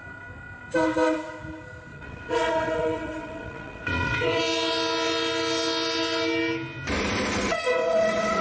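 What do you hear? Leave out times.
A run of train horn blasts from different locomotives, about ten in all.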